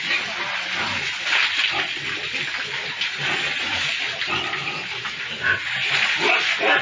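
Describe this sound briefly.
Domestic pigs grunting while a hose sprays water over them and onto the concrete pen, splashing.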